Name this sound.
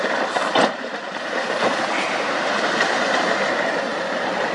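dump truck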